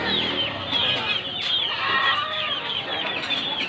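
Chickens clucking, with many short high calls overlapping one another over steady market noise.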